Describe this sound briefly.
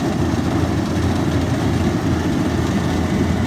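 Yanmar DC70 combine harvester running steadily under load as it cuts and threshes corn, its engine and machinery making a constant loud din.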